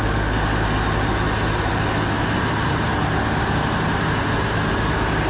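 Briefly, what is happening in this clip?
A vehicle engine running steadily, a constant low drone with no change in speed.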